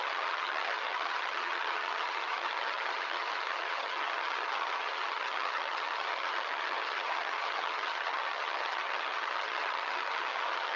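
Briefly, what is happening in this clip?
Small stream running over rocks in a small cascade: a steady, unbroken rush of water.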